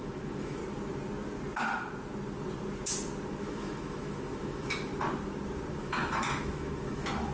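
Cookware clattering at a kitchen stove: a sharp knock of metal pots and pans about one and a half seconds in, a high clink a second later, then several lighter clinks and knocks, over a steady low hum.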